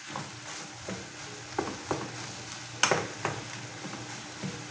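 Wooden spoon stirring diced dried beef, onion and tomato sautéing in a frying pan: a steady sizzle with several short knocks and scrapes of the spoon against the pan, the sharpest about three seconds in.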